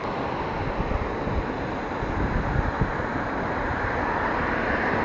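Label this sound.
car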